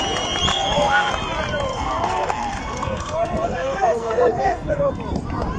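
Crowd of spectators talking and calling out, many voices overlapping.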